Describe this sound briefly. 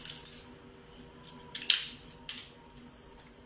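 Small handling sounds as thread-seal tape is pulled from its roll and wrapped onto a shower-mixer connector: a few short clicks and rustles of tape and metal parts.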